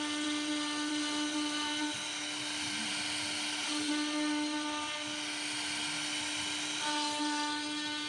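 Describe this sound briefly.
CNC router spindle running at speed with a steady whine while a V-bit carves grooves into a wood board, with a rasping cutting noise under the tone.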